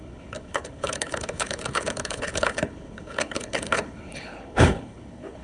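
Screwdriver tip scraping and picking dirt out of a clogged Torx screw head on a car bumper, heard as a rapid run of metal clicks for about two seconds, then a few more. A single louder thump comes near the end.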